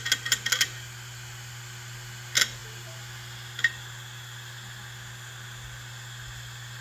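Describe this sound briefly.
Opened hard disk drive spinning with a steady low hum.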